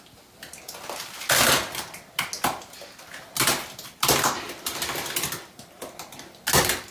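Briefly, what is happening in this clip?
Thick slime poured from a bowl over a person's head, splattering and dripping into a bathtub in a run of wet splats.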